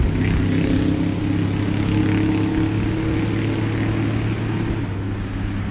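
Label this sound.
motor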